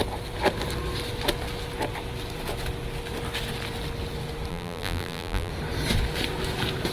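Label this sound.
bubble wrap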